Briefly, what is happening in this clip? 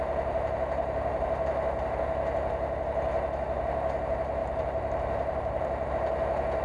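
An off-road vehicle's engine idling steadily, with an even mid-pitched hum over a low rumble.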